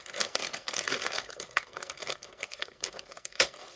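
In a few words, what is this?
tissue paper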